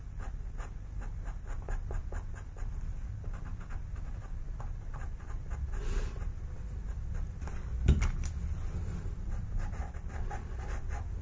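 Pastel pencil scratching on textured pastel paper in many short, quick strokes, over a low steady background hum.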